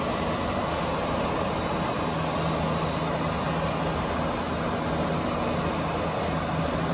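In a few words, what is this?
heat gun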